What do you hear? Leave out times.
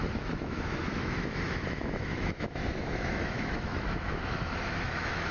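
Steady traffic noise heard from a moving vehicle in dense motorcycle and car traffic: engines and road noise run without a break.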